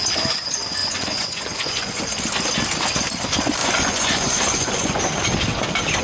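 Hooves of hitched draft horses clip-clopping on the dirt as multi-horse teams pull wagons past at close range, with the knocking and clinking of harness and wagons among the hoofbeats.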